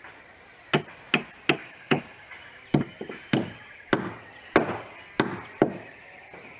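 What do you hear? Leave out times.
Wooden mallet striking wood on a timber boat hull: about a dozen sharp, separate knocks in uneven runs, with short pauses between them.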